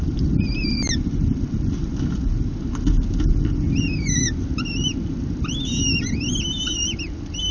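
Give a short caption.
Downy peregrine falcon eyases cheeping rapidly with high, piercing begging calls as they are fed, in runs with brief pauses.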